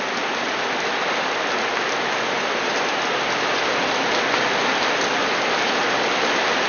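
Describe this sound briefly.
Meat sizzling on a flaming grill grate: a dense, crackling hiss that grows steadily louder.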